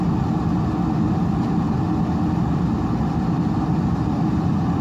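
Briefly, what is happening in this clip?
Steady cabin drone inside a Boeing 747-400ER in flight, from its engines and the rush of air, heard from a window seat over the wing. The noise is constant, with no change in level.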